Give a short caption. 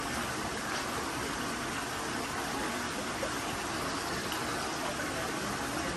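Steady rushing of running water from a small garden stream feeding a pond, with faint distant voices.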